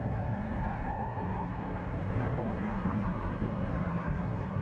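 Tatra T3 tram running, heard from inside the car: steady rumble of wheels on rails under a motor and gear whine that rises slowly in pitch as the tram picks up speed.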